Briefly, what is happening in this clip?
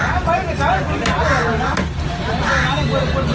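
A long knife chopping through yellowfin trevally on a wooden block: about six sharp chops at uneven intervals, with voices in the background.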